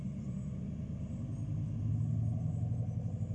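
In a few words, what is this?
pickup truck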